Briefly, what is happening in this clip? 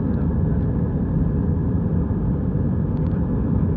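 Jet airliner at takeoff power on its takeoff roll, heard from inside the cabin.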